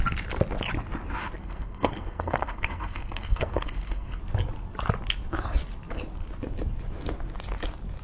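Close-miked chewing of a soft bread pastry: a steady run of small mouth clicks and smacks. Near the end comes a rustle of a plastic bread wrapper being opened.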